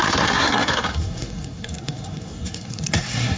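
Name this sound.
machine gun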